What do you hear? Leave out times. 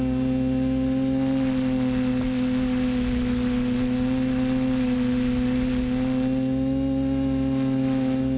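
TBS Discovery Pro quadcopter's electric motors and propellers running in flight, heard from on board. It is a loud, steady buzzing whine with a strong low tone and several higher ones.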